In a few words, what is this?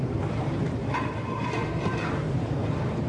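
ladle stirring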